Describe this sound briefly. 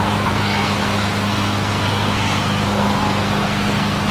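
Forest monorail car running along its rail: a steady low drive hum over a continuous rumble.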